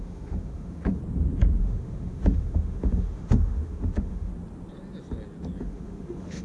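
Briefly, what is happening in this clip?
Water slapping against a plastic fishing kayak's hull.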